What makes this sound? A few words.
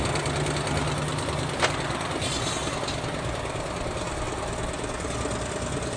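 engine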